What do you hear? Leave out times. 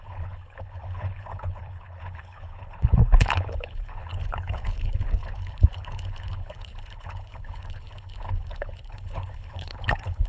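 Sea water lapping and gurgling against a kayak-mounted action camera sitting at the waterline.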